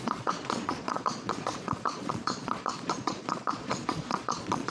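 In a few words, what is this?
horse hooves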